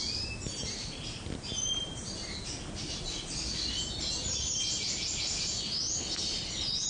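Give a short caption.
Goldfinches of the Iberian subspecies parva twittering and singing in a dense run of high, rapid chirps and trills.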